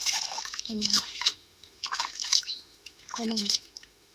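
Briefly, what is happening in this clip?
Tap water running and splashing into a metal cooking pot while a hand rubs and swishes the water around inside it to rinse the pot clean, in irregular splashes and drips.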